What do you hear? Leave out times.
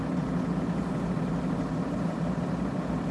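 Heavy diesel engine running steadily at an even speed, heard from inside an excavator cab.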